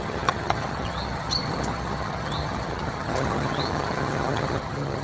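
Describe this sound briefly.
Outdoor birdsong.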